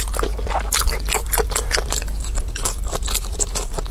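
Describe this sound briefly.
Close-miked chewing.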